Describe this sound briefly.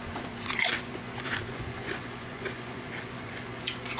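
Crisp tortilla chips bitten and chewed.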